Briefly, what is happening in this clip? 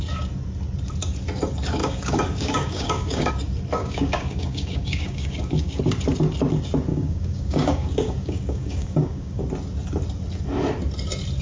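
Metal spoon clinking and scraping against a glass mixing bowl as thick pancake batter is stirred.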